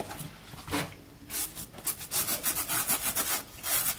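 Brush scrubbing the wet fabric upper of a black Nike Air Max 270 trainer in quick back-and-forth strokes. The strokes are sparse at first and then settle into about four a second.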